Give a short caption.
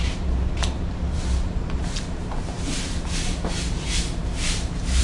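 A man eating fried noodles up close.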